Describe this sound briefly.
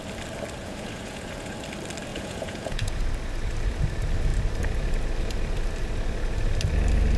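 Muffled underwater noise heard through a camera's waterproof housing: a faint hiss with small clicks.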